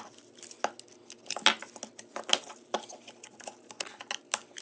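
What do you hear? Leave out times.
Flat-blade screwdriver prying at the seam of a weathered plastic Petrainer shock-collar housing: irregular sharp clicks, cracks and scraping as the blade works the case, over a steady low hum.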